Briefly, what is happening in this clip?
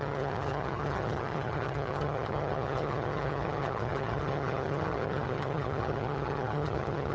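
A massed barrage of fireworks fired from a skyscraper overhead: a loud, continuous rumble of overlapping blasts with dense crackling running through it.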